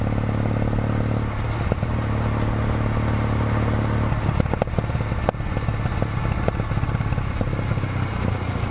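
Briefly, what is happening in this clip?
Kawasaki W800's air-cooled parallel-twin engine running under way on the move.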